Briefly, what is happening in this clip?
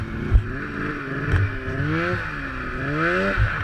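Turbocharged Arctic Cat M8 snowmobile's two-stroke engine revving up and down again and again as it works through deep snow.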